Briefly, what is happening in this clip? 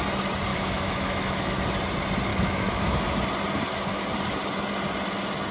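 Diesel engine of a bonneted prime mover pulling a tanker road train at low speed, approaching and rolling close past, with tyre and trailer rumble.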